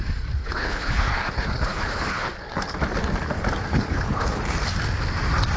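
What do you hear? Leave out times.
Mountain bike descending a dirt singletrack: wind buffeting the microphone over the rumble of knobby tyres on dirt, with scattered knocks and rattles from the bike over bumps.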